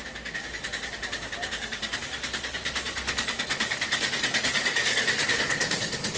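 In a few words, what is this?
steam locomotive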